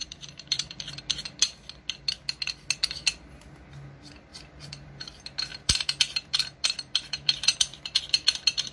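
Rapid metallic clicking of an adjustable wrench as its worm screw is spun and the jaw runs open and shut. It comes in two runs, the second louder and starting about six seconds in. A faint steady low hum runs underneath.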